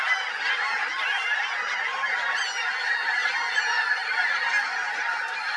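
Dense chorus of a large flock of birds calling all at once, many overlapping calls with no let-up.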